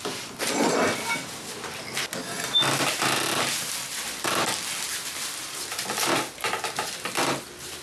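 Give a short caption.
Dry broom straw rustling, crackling and scraping in irregular bursts as it is gathered into bundles and stitched into a hand broom.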